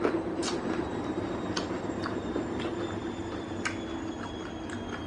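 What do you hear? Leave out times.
Washing machine spinning: a steady hum and rumble with faint high whines slowly dropping in pitch. Irregular sharp crunches and clicks of crispy fried chicken being bitten and chewed sound over it.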